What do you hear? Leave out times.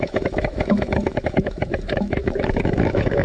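Underwater sound picked up by a submerged camera: muffled water movement from swimming divers, with many small crackling clicks.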